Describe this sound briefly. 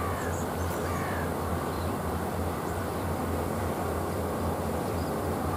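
Steady low outdoor rumble.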